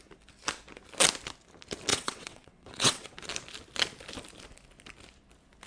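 Thin plastic delivery bag rustling and crinkling as it is handled, in irregular bursts that are loudest about half a second in and again about two and a half seconds in.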